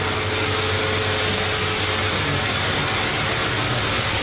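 Electric air blower running steadily, an even whooshing noise with a low hum: the constant-air fan that keeps an inflatable figure inflated.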